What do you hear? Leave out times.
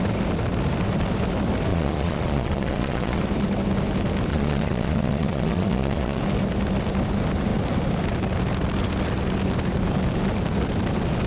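Can-Am Maverick X3 Turbo RR side-by-side's turbocharged three-cylinder engine running steadily at speed, a constant low drone under wind rushing over the microphone.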